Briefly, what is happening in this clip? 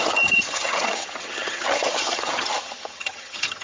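Irregular crunching and rustling of footsteps in snow and of gear being handled.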